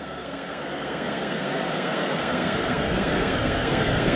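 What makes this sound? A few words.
waves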